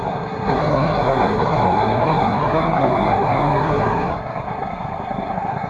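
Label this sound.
sawmill engine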